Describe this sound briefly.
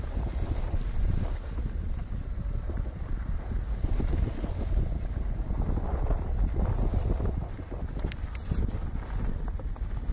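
Wind buffeting the camera microphone during a fast ride on an electric mountain bike, a steady low rumble, with the tyres rolling over a dirt and gravel road.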